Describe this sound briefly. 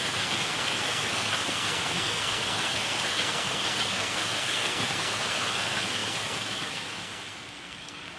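Waterfall rushing steadily, a constant hiss of falling water.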